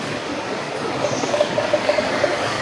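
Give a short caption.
Steady outdoor background hiss, with a few faint high chirps scattered through it.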